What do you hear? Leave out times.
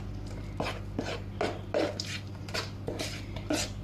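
A metal spoon clinking and scraping against a mixing bowl while muffin batter is scooped out: a run of light, irregular knocks.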